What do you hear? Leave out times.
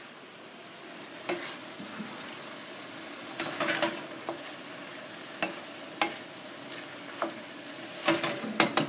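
Wooden spoon stirring sautéed vegetables in a stainless steel skillet over a faint steady sizzle. The spoon knocks against the pan now and then.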